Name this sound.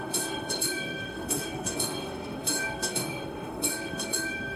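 crossing bell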